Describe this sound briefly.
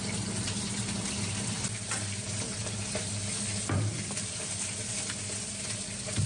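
Hot oil sizzling as chicken wings fry in a wok.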